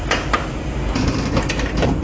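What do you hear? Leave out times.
Light, irregular clicks and ticks of a hand screwdriver driving a screw into a steel circuit breaker panel cover, with the metal cover being handled as it is fitted.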